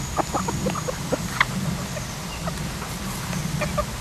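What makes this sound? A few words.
chicken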